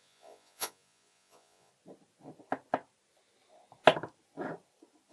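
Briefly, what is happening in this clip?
Irregular metal clicks and knocks of a Glutz tubular-frame mortise lock's parts being handled and fitted into the open lock case.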